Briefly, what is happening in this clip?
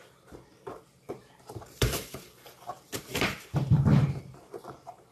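Kitchen knife cutting through crisp green apple and knocking on the cutting board: about half a dozen separate crunching cuts at irregular intervals.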